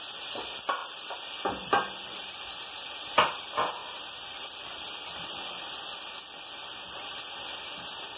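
Diced onion sautéing in olive oil in an aluminium pot, a steady sizzle, with a few faint knocks, the clearest about three seconds in.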